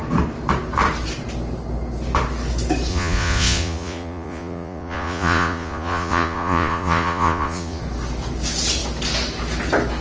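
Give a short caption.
Scissors snipping through stiff metallic deco mesh, in runs of short crunching cuts, with the mesh rustling as it is handled between cuts.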